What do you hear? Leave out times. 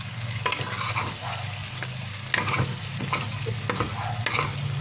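Chicken in curd and masala sizzling in a metal cooker pot while a steel spoon stirs through it, scraping and clicking against the pot at irregular moments.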